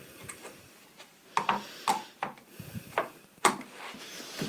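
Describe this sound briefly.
Scattered light knocks and clicks of small plastic Play-Doh tubs and toys being picked up and set down on a wooden table.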